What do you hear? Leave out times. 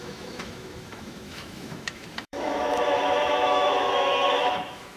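Recording of a large choir, played back from a phone speaker into a microphone: a long held chord dies away.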